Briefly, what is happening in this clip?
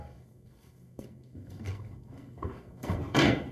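Dishes being put away from a drying rack.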